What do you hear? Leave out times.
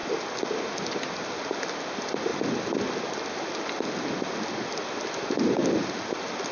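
Underwater sound picked up by a camera during a breath-hold dive: a constant fine crackle of small clicks.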